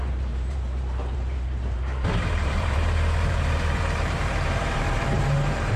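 Steady low engine drone. About two seconds in it gives way to a louder tractor engine running as it tows a livestock trailer.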